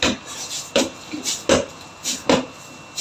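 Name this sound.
kitchen taps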